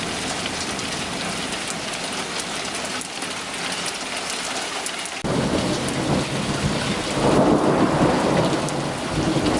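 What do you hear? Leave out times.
Heavy rain falling steadily, with long rolling rumbles of thunder.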